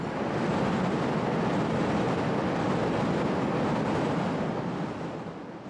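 An elevated train rolling past on its steel structure, a steady rushing rumble that swells about a second in and fades away over the last two seconds.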